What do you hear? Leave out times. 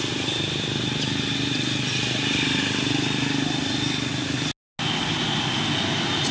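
Steady low outdoor background hum with a faint thin high tone above it and a few faint clicks.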